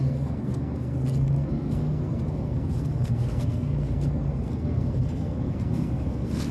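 Steady low motor rumble with a few faint, short rustles.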